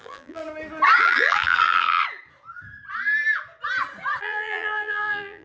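A young woman screaming: a high scream trailing off at the start, then a second long scream about a second in, followed by shorter, quieter high-pitched cries.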